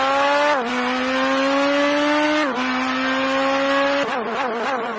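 Car engine accelerating through the gears: its pitch climbs steadily and drops sharply at each upshift, three times, then wavers up and down near the end.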